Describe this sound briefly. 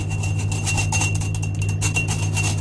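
Electric mixer running with a steady hum.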